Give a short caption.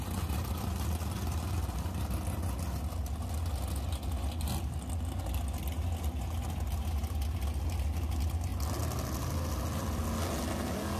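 A motor vehicle's engine running with a loud, steady low rumble.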